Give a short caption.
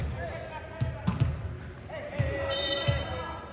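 A volleyball bouncing on a hardwood gym floor: about nine thuds at uneven spacing, echoing in the large hall, with voices under them.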